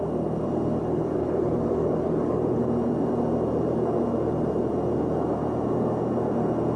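Steady low hum and rumble of background room noise, with faint droning tones and no distinct events.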